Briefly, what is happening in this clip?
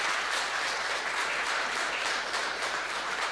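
Audience applauding.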